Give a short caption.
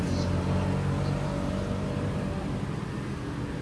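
Steady background of road traffic at a market.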